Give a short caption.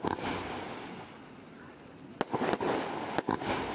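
Celtic Fireworks Chemical Romance multi-shot firework cake firing volley after volley.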